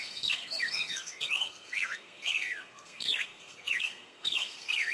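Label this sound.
bird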